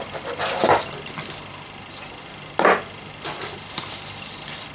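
Cardboard phone box being opened and handled on a table: a few light knocks and taps, the sharpest about two and a half seconds in, then a soft rustle.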